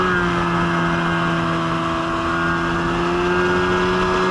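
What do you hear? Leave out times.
Small outboard motor on an aluminium jon boat, running steadily under way with a hum.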